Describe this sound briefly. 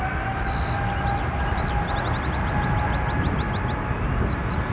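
Boeing 777 freighter's twin turbofan engines spooling up to takeoff thrust.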